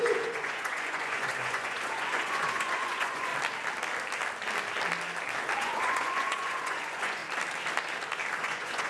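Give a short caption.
Audience applauding steadily as the piece ends, with a few voices calling out over the clapping.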